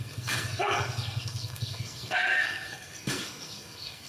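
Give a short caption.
Cats eating at the ground, with scattered sharp clicks of chewing and crunching, while short bird chirps repeat in the background.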